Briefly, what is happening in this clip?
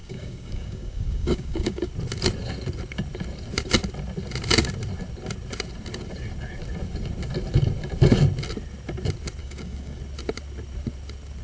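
Sewer inspection camera and its push cable knocking and scraping irregularly against corroded cast iron drain pipe as the camera is worked along it, over a low rumble.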